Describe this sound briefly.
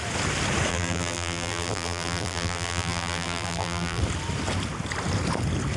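Wind buffeting the microphone over small waves washing at the shoreline, a steady low rumble.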